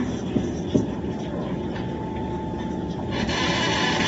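Dry-erase marker writing on a whiteboard: faint strokes with a couple of short ticks in the first second or so, then quiet room tone.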